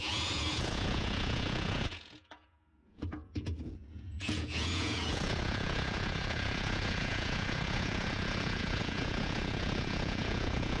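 Cordless impact wrench hammering lug nuts down on a monster-truck wheel. A burst of about two seconds comes first, then a few short blips. About four and a half seconds in, a long steady run of hammering begins.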